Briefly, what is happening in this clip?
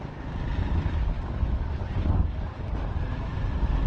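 Wind buffeting the microphone on a moving motorcycle, with the bike's engine running beneath it; the level surges and dips in gusts.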